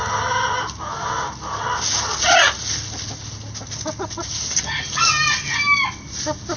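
Backyard chickens clucking as they scratch and peck through dry leaves and pine needles. A rooster crows in one long call near the start, a short loud squawk comes about two seconds in, and a run of short clucks follows about five seconds in.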